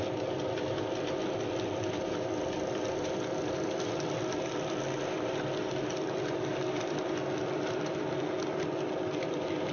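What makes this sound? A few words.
model train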